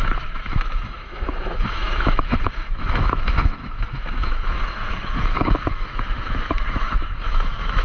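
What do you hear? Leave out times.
Talaria Sting electric dirt bike ridden on a rough dirt trail: a steady whine from the electric motor and chain drive over a low wind rumble on the microphone, with frequent clicks and knocks as the bike rattles over bumps.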